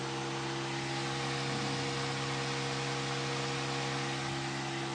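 Toyota Avanza's electric radiator cooling fan, its new fan motor powered directly through a jumper across the fan relay socket, running steadily at full speed with a hum and a rush of air. It shows that the replacement fan motor works.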